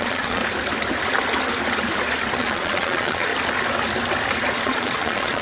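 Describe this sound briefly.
Shallow rocky stream flowing steadily, water splashing down a small cascade over boulders and running over a stony bed: an even, unbroken babble.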